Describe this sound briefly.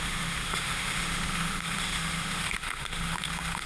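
Cessna 150's four-cylinder air-cooled Continental engine and propeller running at low taxi power, its pitch stepping up and down a few times as the throttle is moved.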